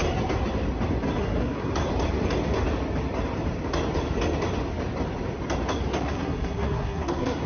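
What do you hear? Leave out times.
R143 subway train pulling out of the station. Its traction motors whine in rising tones as it starts moving.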